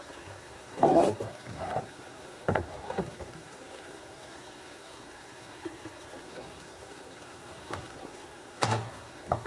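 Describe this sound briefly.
Water running steadily from a tap, with several sharp knocks and clatters over it.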